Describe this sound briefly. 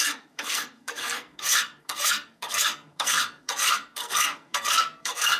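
Hand file rasping on a forged steel shoehorn handle clamped in a vise, filing the octagonal taper smooth.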